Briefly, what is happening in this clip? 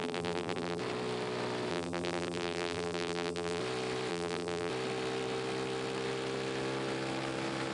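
Engine of the vehicle carrying the camera, running at a nearly constant speed while travelling downhill, a steady even hum with little change in pitch.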